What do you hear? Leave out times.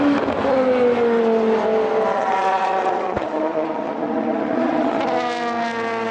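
Several endurance race cars, open prototypes and GT cars, passing one after another with their engines overlapping.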